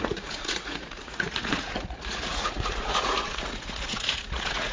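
Thin clear plastic packaging bags crinkling and rustling as hands pull figure parts out of them, in quick irregular crackles.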